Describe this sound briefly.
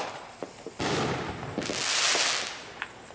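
Consumer fireworks going off: a series of about six sudden loud booms, each trailing off in a fading rumble.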